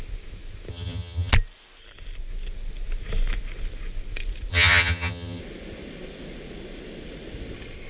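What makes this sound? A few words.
wind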